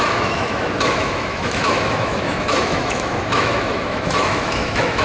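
Badminton rackets hitting a shuttlecock in a rally: about seven sharp hits, evenly spaced a little under a second apart, each with a brief ring, over the steady noise of a sports hall.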